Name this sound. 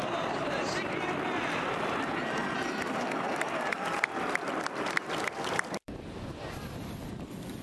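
jet aircraft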